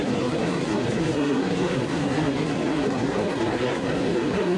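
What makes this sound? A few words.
train horn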